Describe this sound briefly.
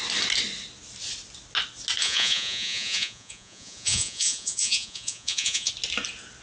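Irregular small metallic clicks, clinks and short scrapes of 7.62x39 brass cartridges being handled, seated in a hand-held reloading press and set down, as each round gets a factory-style crimp.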